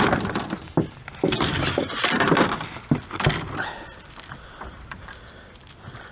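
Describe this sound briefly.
Fishing tackle being handled in a small boat: lures and a rod clicking, clinking and rattling against a plastic tackle box.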